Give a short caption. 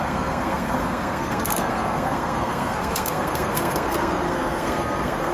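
Steady airliner cabin noise inside a Boeing 777-300ER: an even rushing hum.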